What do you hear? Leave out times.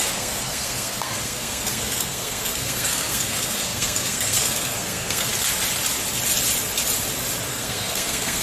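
Food sizzling steadily in a pan on an induction hob, with occasional clicks and rustles as dry fideuá noodles are poured in from a plastic bag. A kitchen extractor hood fan hums underneath.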